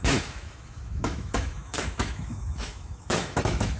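Handheld roman candle firing: a run of about ten sharp cracks at uneven gaps as its shots launch and burst overhead, several close together about three seconds in.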